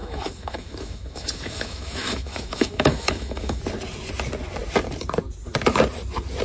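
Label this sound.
makeup cases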